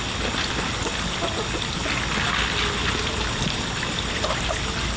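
Backyard hens clucking softly and pecking at dry soil, with a few faint clucks and small scratchy clicks over a steady low rumble.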